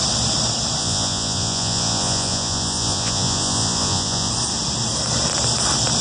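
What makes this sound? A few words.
insects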